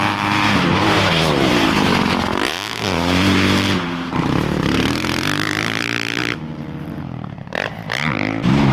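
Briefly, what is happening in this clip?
Motocross dirt bike engines revving hard and easing off as they ride the track, the pitch climbing and falling again and again with throttle and gear changes.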